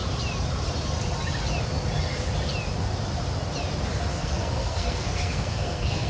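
Short, high chirps that fall in pitch, repeating about once or twice a second, over a steady low outdoor rumble.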